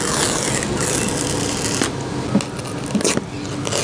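Paper pull-tab seal strip being torn off an iPhone 14 Pro Max box: a scratchy tearing noise, then a few sharp clicks of the box being handled, and more tearing near the end.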